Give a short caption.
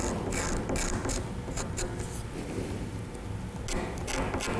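Small hand chisel cutting and scraping antler in short pushing strokes: faint, irregular scratchy strokes that come in clusters.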